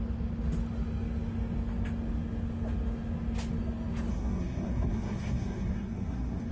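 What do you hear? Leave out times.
Steady low rumble and hum in the cabin of an Airbus A380 parked before departure, with a few sharp clicks from the seat's console lids and items being handled.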